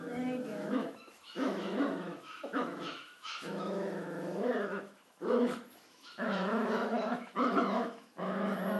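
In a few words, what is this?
dog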